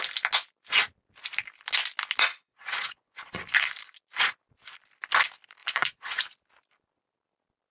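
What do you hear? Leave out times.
Clear purple slime with glitter and sequins being pressed and squeezed in the hands, giving off clusters of sharp wet clicks and pops.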